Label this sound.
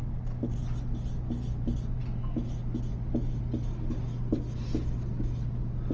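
writing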